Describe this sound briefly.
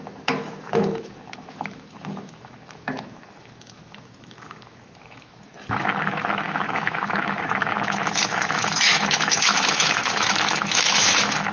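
A wooden spoon stirring cream sauce and vegetables in a frying pan, with irregular scrapes and knocks.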